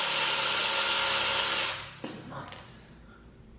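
Cordless electric ratchet running steadily, spinning out a bolt from the engine's mounting bracket; the motor cuts off about one and a half seconds in, and a few light clicks and rattles of the socket and bolt follow.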